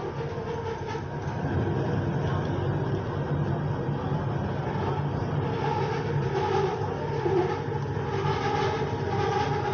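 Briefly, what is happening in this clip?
Kelana Jaya Line LRT train running along elevated track, heard from inside the car: a steady running noise with a low motor hum.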